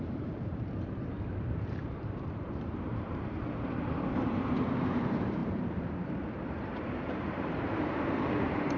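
Wind rushing over the microphone of a camera on a moving bicycle, with steady road noise. It grows louder near the end as an oncoming car approaches.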